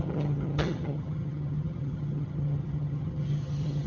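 A sharp tap of a wooden meter stick against a whiteboard about a second in, then a dry-erase marker scratching along the board near the end, over a steady low room hum.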